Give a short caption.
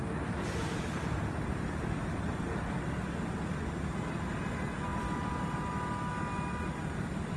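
Steady low rumble of elevated subway trains and city traffic.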